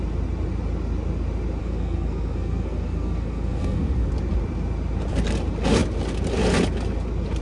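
A parked car idling, heard from inside the cabin as a steady low rumble. In the second half come a few short rustles and knocks from the open boot as a pram is loaded in.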